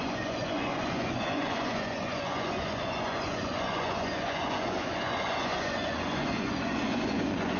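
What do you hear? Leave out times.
A double-stack container freight train rolling past at steady speed, its wheels rumbling and clattering on the rails without a break.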